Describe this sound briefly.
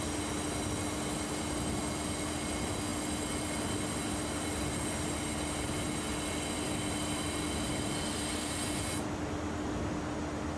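A 1 kW automatic fiber laser welding machine at work welding 2 mm aluminium: a steady machine hum.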